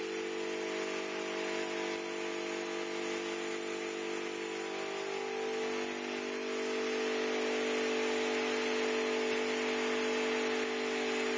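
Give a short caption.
Compressed-air spray gun hissing steadily as it lays clearcoat, over a constant machine hum.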